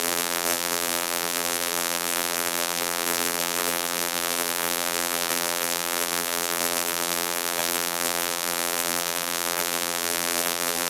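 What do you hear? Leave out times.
Waterfall cascading over wide rock ledges into the pool below: a steady, full rush of falling water that never changes.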